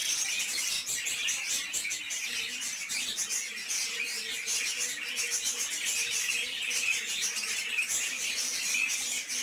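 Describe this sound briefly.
Dense, continuous high-pitched chirping of many birds.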